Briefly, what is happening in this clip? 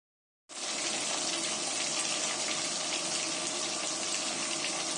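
Cornflour-coated prawns deep-frying in hot oil in a kadhai, a steady sizzle.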